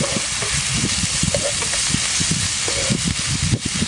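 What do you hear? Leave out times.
Sliced beef and garlic sizzling in a nonstick frying pan, with a spatula stirring and scraping against the pan in quick, irregular strokes.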